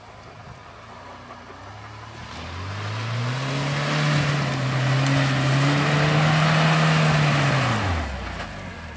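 UAZ Patriot SUV's engine revving up about two seconds in, held at high revs for several seconds while the tyres churn through mud and grass with a loud hiss, then dropping back about seven and a half seconds in.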